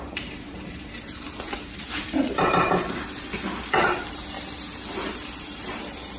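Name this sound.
frying pan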